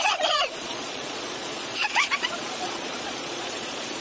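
Steady rushing of water, with raised voices calling out briefly over it near the start and again about two seconds in.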